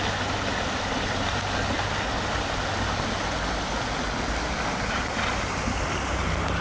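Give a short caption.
Steady outdoor street ambience: an even hiss with a low rumble underneath and a few faint ticks.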